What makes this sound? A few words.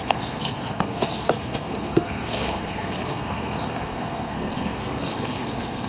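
clicks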